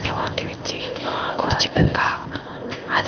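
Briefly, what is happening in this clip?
A person speaking softly in a whisper, broken by a few sharp clicks.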